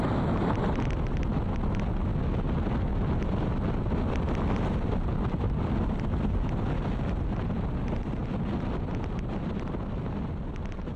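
Wind buffeting the microphone over the steady low rumble of a ferry under way at sea.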